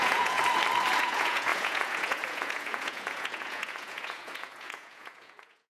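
A small audience clapping, with many hands striking, fading steadily away to silence shortly before the end.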